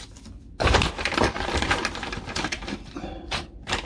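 Hands handling a small 1/14-scale fifth-wheel coupling and its packaging: dense rustling with quick clicks and light knocks, starting about a second in, with a short lull two-thirds of the way through.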